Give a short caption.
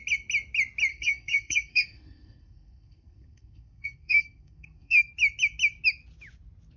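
Guinea pig chirping like a bird (its so-called singing): a long string of rapid, high, evenly spaced chirps.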